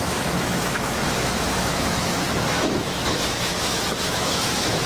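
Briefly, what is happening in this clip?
Steady rushing kitchen noise.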